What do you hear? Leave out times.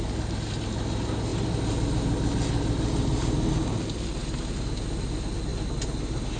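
Bus engine and road noise heard inside the passenger cabin while the bus drives.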